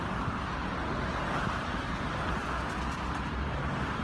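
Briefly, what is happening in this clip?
Steady motorway traffic noise mixed with the low rumble of running heavy diesel truck engines, the rumble swelling now and then.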